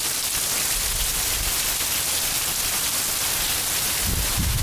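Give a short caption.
Heavy rain pouring down in a summer storm, a steady dense hiss.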